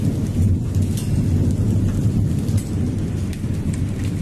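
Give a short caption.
Hailstones and rain falling on a concrete yard.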